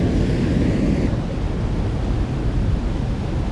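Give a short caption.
Loud, steady rush of water pouring over a low dam into the creek below.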